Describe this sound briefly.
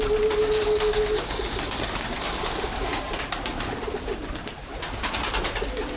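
A flock of domestic pigeons cooing, with wings flapping and clattering as birds take off and land around the feeders.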